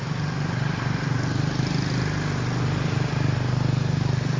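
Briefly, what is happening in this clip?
A motor vehicle engine running steadily as it passes.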